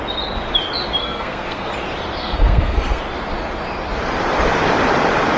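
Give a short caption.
Steady rush of river water over a shallow riffle.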